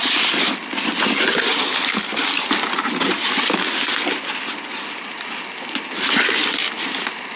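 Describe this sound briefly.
Hands handling and opening a cardboard box: irregular rustling, scraping and tapping of cardboard, with several sharp knocks.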